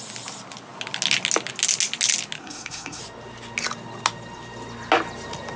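Aerosol spray-paint can hissing in short bursts, then a few sharp clicks and one louder knock about four and a half seconds in as the can is set down on the table.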